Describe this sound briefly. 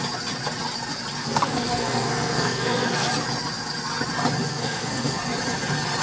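A few sharp knocks of a knife on a cutting board as zucchini is cut.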